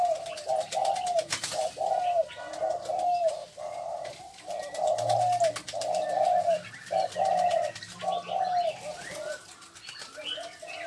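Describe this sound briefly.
Birds in an aviary calling.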